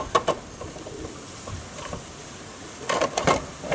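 Plastic entrance cover of an Apimaye Thermo Hive being handled and pushed onto the moulded plastic hive entrance: a few light clicks and knocks of plastic on plastic at the start, a quiet stretch, then another cluster of knocks about three seconds in.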